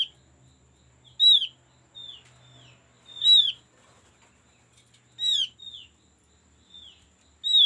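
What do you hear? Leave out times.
Opyor songbird calling.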